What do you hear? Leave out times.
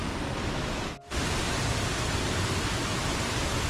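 Mountain waterfall rushing loudly and steadily, a dense even roar of falling water.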